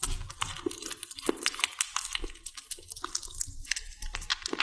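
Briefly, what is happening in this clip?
A kitten licking and chewing a raw salmon fillet.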